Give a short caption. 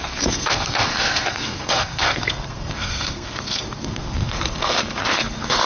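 A large sheet of wet rice paper rustling and crinkling as it is lifted and slid off a straw mat onto gravelly ground, with irregular crunching from the gravel under it. The sound is broken into scattered crackles.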